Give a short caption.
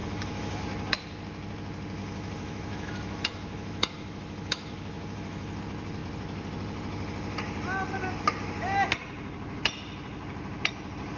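About a dozen sharp metal-on-metal strikes from a hammer hitting a wrench bar to loosen the crankshaft damper pulley bolts on a Cummins KT1150 engine.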